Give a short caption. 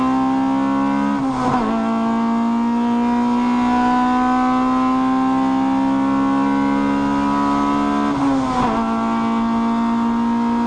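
Honda Cup race car's engine heard from inside the cockpit at high revs.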